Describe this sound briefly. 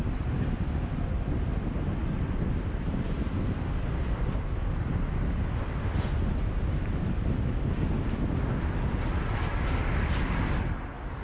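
Road and traffic noise heard from a moving vehicle: a loud, steady low rumble throughout.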